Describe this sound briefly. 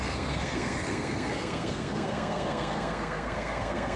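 City street traffic noise recorded on a phone's built-in microphone.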